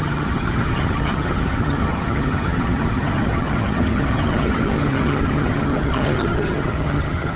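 Hidromek 102S backhoe loader's diesel engine running as the machine moves up with a pallet of paving stones, its note rising and falling a little with the throttle. A few sharp clacks of paving stones being set sound near the end.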